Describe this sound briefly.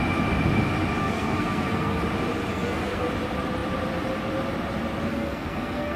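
Fertagus series 3500 double-deck electric multiple unit accelerating away, with steady high whines and a traction-motor whine that rises in pitch as the train noise fades.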